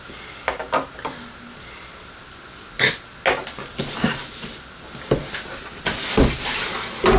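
Cardboard shipping box being slit open and handled: a few faint clicks, then from about three seconds in a series of short, sharp scrapes and rustles of cardboard and packing tape.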